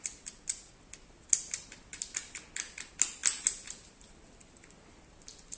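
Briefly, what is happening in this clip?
Fingertip rubbing and scraping cream in a man's navel.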